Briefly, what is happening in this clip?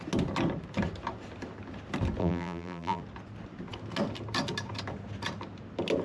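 Irregular clicks, taps and scrapes of hand work on electrical wiring: stiff ground wires being worked into the terminal lugs, with small knocks of tools and metal parts.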